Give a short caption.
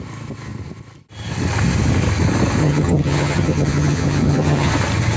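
Wind rushing over the microphone and road noise on a moving scooter ride.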